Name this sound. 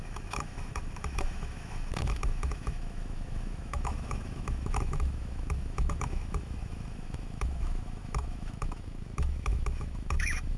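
motorcycle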